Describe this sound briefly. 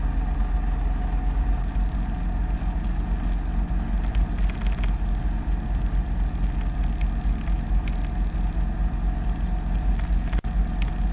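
Robinson R22 helicopter's engine and rotor heard from inside the cabin, a steady drone in flight.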